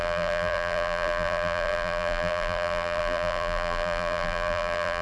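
LIECTROUX B3000 PLUS robot vacuum running as it drives toward its charging base, heard close up from on top of the robot: a steady machine whine with several held tones over a noisy hiss.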